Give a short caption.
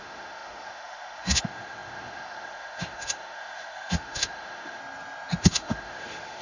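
Irregular sharp clicks and snaps of a hand wire stripper and crimper working on wire ends, with handling of the loose wires, over a steady hum.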